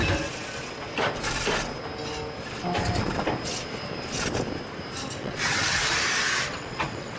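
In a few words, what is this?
train whistle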